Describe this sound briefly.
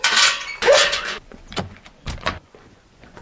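A run of loud clattering knocks as doors and handles are worked, including the handle and latch of an aluminium-framed glass door.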